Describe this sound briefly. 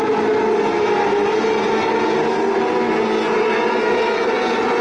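A pack of Formula 500 speedway cars racing on a dirt oval, engines running at high revs, the pitch rising and falling as they power down the straights and lift for the turns.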